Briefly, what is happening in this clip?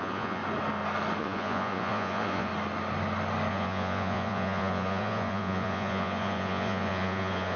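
New Holland Versatile 9684 four-wheel-drive tractor's six-cylinder diesel engine running steadily under load, pulling a tillage ripper through the soil.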